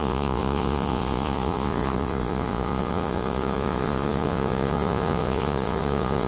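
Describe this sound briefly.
GMCU-15 diesel-electric locomotive's engine running with a steady low throb as the locomotive rolls slowly past at the head of a freight train.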